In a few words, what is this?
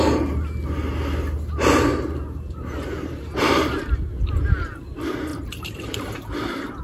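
breathing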